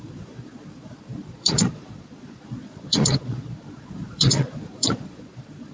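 Computer mouse button clicking: three quick double-clicks about a second and a half apart, then a single click.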